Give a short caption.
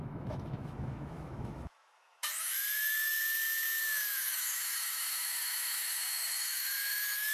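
Stanley 10-inch table saw running and cutting a pine board: a loud, high motor-and-blade whine whose pitch sags while the blade is in the wood and rises again as it clears.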